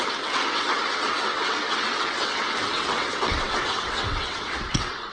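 Audience applauding steadily, fading out near the end.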